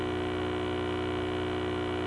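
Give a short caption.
Steady electrical hum with a buzzy edge, unchanging throughout.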